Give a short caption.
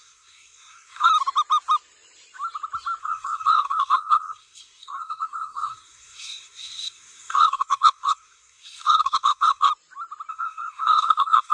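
Zebra dove (local perkutut) cooing.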